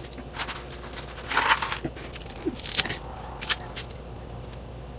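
Handling at a stovetop cooking pot: several sharp clicks and knocks and a brief crackling rustle about one and a half seconds in, over a low steady hum.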